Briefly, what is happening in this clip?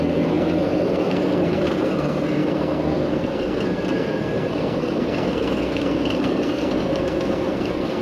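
City transit bus running, heard from inside the passenger cabin: a steady engine hum with road and cabin noise.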